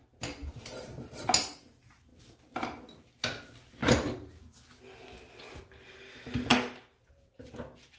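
Clatter and clunks of hand tools and pipe fittings being handled and set down on a tile floor while the old toilet supply line is capped. About four sharp knocks come a couple of seconds apart, the loudest about halfway through, with softer rubbing and rattling between them.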